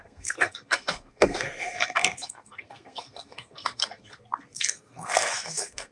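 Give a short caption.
Close-up eating sounds: chewing with many wet smacks and clicks of the lips and mouth, irregular and without words.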